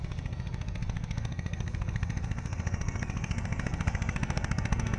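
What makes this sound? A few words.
boat engine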